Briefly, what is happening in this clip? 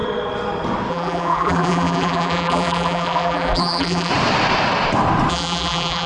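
Racquetball rally in an enclosed court: repeated sharp racquet strikes and the ball smacking off the walls and floor, echoing, with short high squeaks of sneakers on the hardwood floor.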